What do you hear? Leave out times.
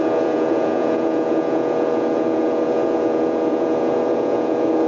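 Airliner's jet engines and airflow in flight, heard from inside the passenger cabin.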